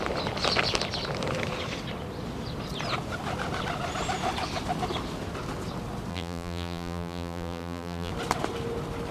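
Feral pigeons jostling over scattered rice: a flutter of wings in the first second, low cooing a few seconds in, and a few sharp clicks.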